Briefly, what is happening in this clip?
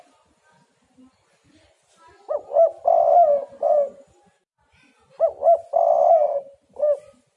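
Spotted dove cooing in repeated phrases of several coos each.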